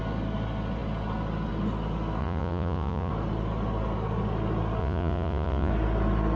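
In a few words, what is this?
tractor engine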